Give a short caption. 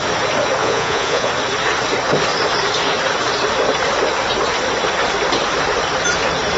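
Night insects chirping in a steady high-pitched drone.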